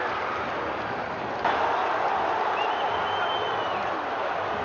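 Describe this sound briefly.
Large football stadium crowd cheering loudly after an equalising goal, a dense mass of voices with clapping, breaking off and resuming abruptly a few times.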